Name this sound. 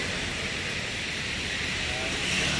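street traffic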